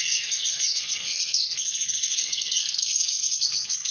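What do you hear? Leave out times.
A flock of budgerigars chattering, a continuous dense high twittering, with scattered knocks and rustles.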